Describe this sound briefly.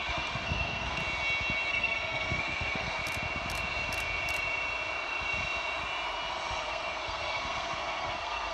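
Antonov An-225's six turbofan engines running at high power as the aircraft begins its take-off roll: a steady rushing noise with a high, even whine over an uneven low rumble.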